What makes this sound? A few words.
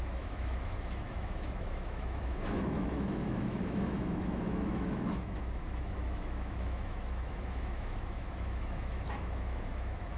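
boat engine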